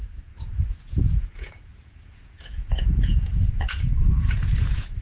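Light metal camp cookware being handled: a few sharp clicks and clinks as the lid comes off a small metal cook pot and is set down on wood, the sharpest about four seconds in. A low wind rumble on the microphone runs under it.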